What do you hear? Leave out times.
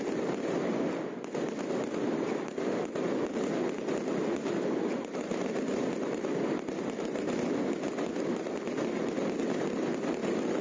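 A long string of firecrackers going off in a dense, continuous crackle of rapid pops, loud and unbroken.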